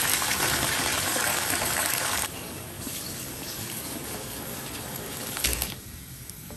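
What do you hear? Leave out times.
A spiny porcupine pufferfish skin deep-frying in hot oil, with a steady loud sizzle and hiss of bubbling oil.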